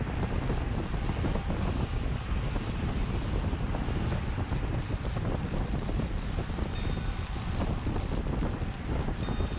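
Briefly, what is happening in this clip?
Steady wind rushing over the microphone of a camera carried on a bicycle ridden at race speed.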